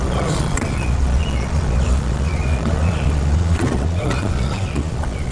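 Sharp clicks and snaps of a car's old plastic engine guard being cut and pried away from under the front bumper with a hand tool, three of them, the loudest about three and a half seconds in, over a steady low rumble.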